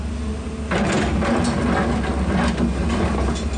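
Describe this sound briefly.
Hyundai 220 LC excavator's diesel engine running with a steady low drone while bucketloads of rock tumble into a dump truck's body, clattering and knocking in two long spells.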